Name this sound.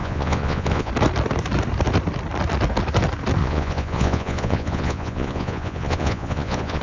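outboard motor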